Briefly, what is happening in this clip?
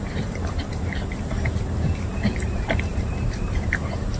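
Dog licking and chewing canned wet dog food from a bowl: irregular wet smacks, laps and clicks of tongue and teeth, as it licks the bowl clean.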